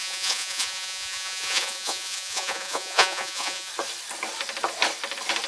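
Onion-tomato masala frying with a soft sizzle in a non-stick pan as paneer cubes are tipped in, then a wooden spatula stirring and scraping against the pan in quick, irregular strokes from about one and a half seconds in.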